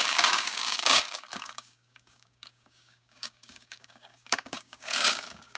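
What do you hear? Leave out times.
Brass rifle cartridge cases and polishing media rattling and clinking as they tumble in a spinning plastic rotary media separator basket, sifting the media off the cases.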